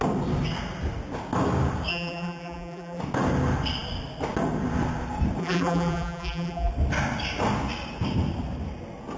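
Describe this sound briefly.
Squash rally.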